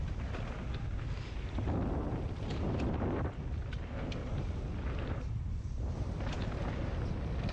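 Heavy wind buffeting the microphone during a fast mountain-bike trail run, with scattered sharp clicks and rattles over the rumble.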